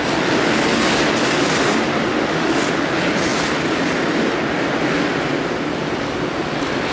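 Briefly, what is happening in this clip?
Several motocross bikes racing on an indoor dirt track, their engines revving and blending into one loud, steady noise inside the hall.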